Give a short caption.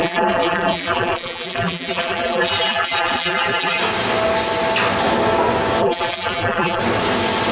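Grey Series 2000 reversing belt sawbench running under its operator's controls.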